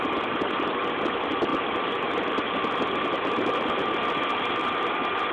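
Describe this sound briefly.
Engine of a road vehicle under way at cruising speed, over a steady rush of road noise.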